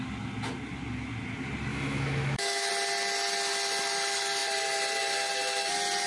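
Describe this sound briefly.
Bench mini metal lathe machining a small brass sprocket. A low rumbling comes first.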